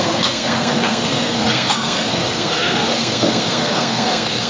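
Diced chicken sizzling on a hot teppanyaki griddle, a steady hiss, while steel spatulas scrape and clack against the griddle plate, two sharp clacks about half a second in and just before two seconds in.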